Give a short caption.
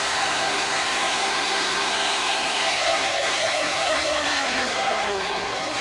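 Ferrari 412T2 Formula One car's 3.0-litre V12, recorded onboard. It runs near full revs.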